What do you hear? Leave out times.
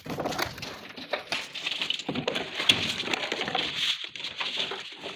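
Flat natural stone slabs (Tarkwa flat stone) clattering and scraping against each other as they are pulled off a stacked load and set down on the truck floor: an irregular run of knocks, clinks and grating scrapes.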